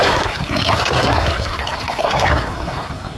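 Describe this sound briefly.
Kayak paddle blade pulled through river water close to the hull.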